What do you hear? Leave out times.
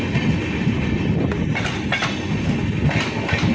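Indian Railways passenger train running along the track: a steady low rumble of wheels on rails, with scattered sharp clicks from the wheels.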